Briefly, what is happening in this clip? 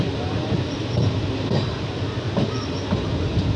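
Passenger train coach rolling slowly out of a station.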